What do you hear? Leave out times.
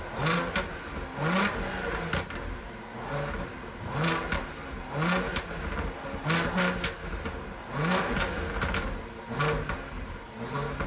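Audi A7 with a tuned exhaust.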